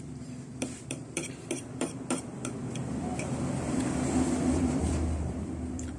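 A metal fork clicks and scrapes against a plate about seven times in quick succession. After that, a low rumble swells and then fades.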